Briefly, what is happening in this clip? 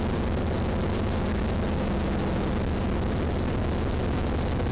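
Aircraft engine droning steadily, heard from inside the cabin.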